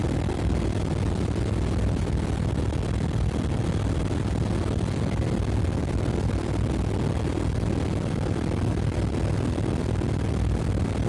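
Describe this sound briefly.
Helicopter engine and rotor noise heard inside the cabin in flight: a loud, steady drone, strongest in a low hum, with no change through the stretch.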